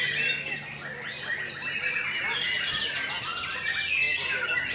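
Caged white-rumped shamas (murai batu) singing together in a contest, many birds' loud whistles, trills and chatter overlapping in one dense, unbroken stream.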